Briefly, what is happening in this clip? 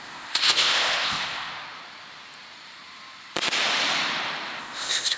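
Professional 1.3G display fireworks going off.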